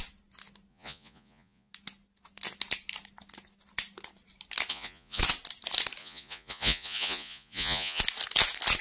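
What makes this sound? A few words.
plastic wrapper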